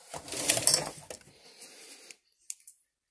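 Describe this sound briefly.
A person breathing heavily close to the microphone.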